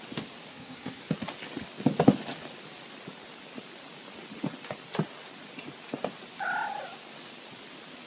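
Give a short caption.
Kittens wrestling and scampering on a padded cat bed: soft scuffs, bumps and scrabbling, with a few short, high kitten mews scattered among them.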